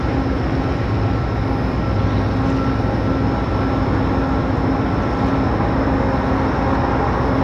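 Ship engines and machinery across the harbour: a steady low rumble with a faint hum running through it.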